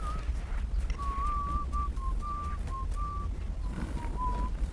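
A person whistling a slow tune in short, wavering phrases, with a steady low rumble underneath.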